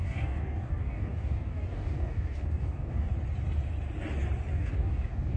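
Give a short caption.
Steady low rumble of wind buffeting the microphone, with a few faint ticks.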